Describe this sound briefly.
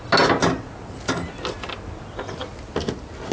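Metal parts of a three-burner LPG camping stove clanking and clicking as it is put back together: burner cap and folding windshield panels being fitted.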